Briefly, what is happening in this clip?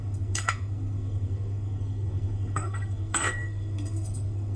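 Serving spoon clinking and tapping against glass bowls as diced mango is spooned onto a dessert: a scattered string of light clinks.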